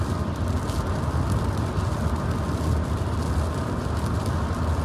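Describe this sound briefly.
Steady road and engine noise of a car driving at speed, heard from inside the cabin, a low, even rumble.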